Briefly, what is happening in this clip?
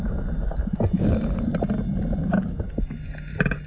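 Underwater sound picked up by an action camera in its waterproof housing.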